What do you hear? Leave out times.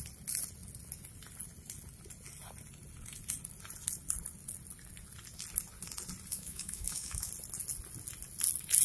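Chicken burger patties frying in a pan over an open wood fire: irregular crackles and pops, with several louder stretches of sizzling hiss.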